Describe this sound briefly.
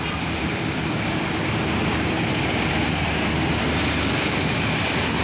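Road traffic led by an intercity coach bus, with a minibus alongside, driving past on a highway climb.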